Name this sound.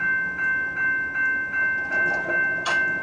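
crossing bell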